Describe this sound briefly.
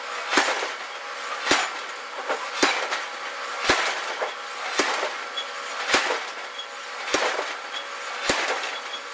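Forging press working a red-hot iron block.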